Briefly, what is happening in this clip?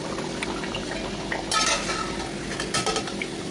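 Sweet dough cakes deep-frying in hot oil in a steel pot: a steady sizzle and bubble.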